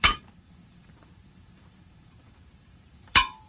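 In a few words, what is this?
railway wheel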